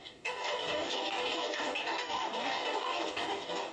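An audience applauding. The clapping starts about half a second in and holds at a steady level.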